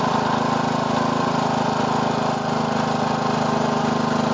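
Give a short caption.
Carver 168 single-cylinder four-stroke engine, with a newly replaced piston, running steadily with no change in speed.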